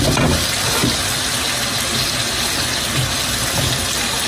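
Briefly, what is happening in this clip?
Green beans and sliced onion sizzling in oil in a frying pan: a steady frying hiss.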